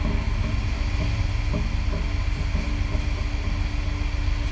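Steady low rumble with a constant hum on top, the machinery and wind noise of a ship at sea; no sharp blast is heard.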